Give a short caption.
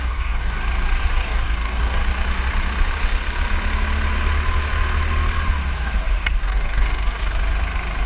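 Go-kart engine running under the driver, its pitch rising and falling over and over as the kart accelerates and slows through the corners, over a deep constant rumble. A few brief clicks or knocks sound now and then.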